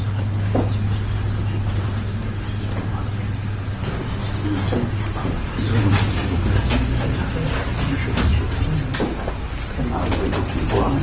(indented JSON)
{
  "title": "Place de la Légion dHonneur, Saint-Denis, France - Médiatheque Centre Ville - Espace Travaille",
  "date": "2019-05-25 13:30:00",
  "description": "The working space, mostly filled with young students working and whispering very respectfully (recorded using the internal microphones of a Tascam DR40).",
  "latitude": "48.93",
  "longitude": "2.36",
  "altitude": "32",
  "timezone": "Europe/Paris"
}